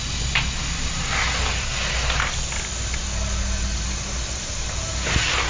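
Steady fizzing hiss from a homemade drain-cleaning mixture working in a clogged floor drain, over a low hum, with a few faint clicks and one sharp tap about five seconds in.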